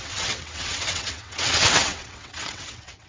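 Rustling and crinkling of wallpaper rolls and their wrapping being handled, in uneven bursts that die down near the end.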